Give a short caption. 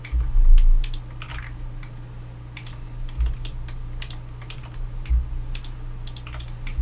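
Irregular clicking of a computer keyboard and mouse during edge selection and bevelling in Blender, over a steady low hum. Several low thumps come through.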